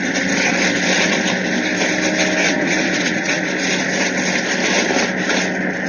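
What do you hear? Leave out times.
Masking paper and tape being peeled off freshly painted bodywork and crumpled.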